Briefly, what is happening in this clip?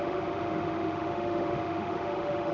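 Drive motor of a 1964 Schindler traction lift whining as the car sets off downward.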